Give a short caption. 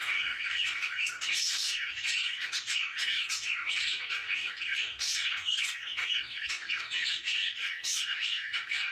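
Several budgerigars chattering and warbling without pause, with frequent short, sharp chirps and squawks over the top.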